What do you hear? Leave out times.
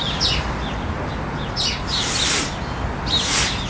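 Small birds chirping over and over.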